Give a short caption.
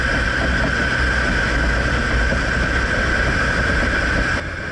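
Honda Gold Wing motorcycle engine accelerating through the gears.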